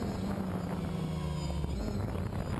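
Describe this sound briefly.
DJI Phantom quadcopter's electric motors and propellers running in flight, heard close up from the camera on board: a loud, steady buzz whose pitch wavers up and down as the motor speeds change.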